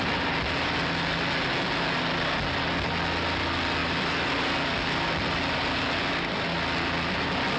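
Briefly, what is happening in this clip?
Heavy engines running steadily with a low drone, under a loud, dense hiss that does not let up.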